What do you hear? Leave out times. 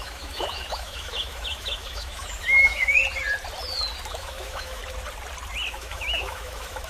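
Songbird chirps and trills over a faint steady hiss.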